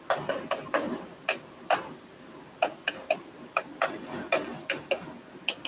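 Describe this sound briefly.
Pen tip tapping and clicking against an interactive whiteboard screen while short labels are written: about twenty faint, sharp clicks at irregular intervals.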